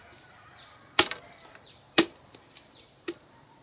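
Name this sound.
bamboo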